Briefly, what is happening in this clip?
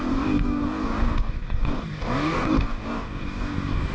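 Kawasaki KX250F four-stroke motocross bike engine at riding speed, revving up in rising sweeps and dropping off again and again as the throttle is opened and shut through the track's sections, with wind rush on the microphone.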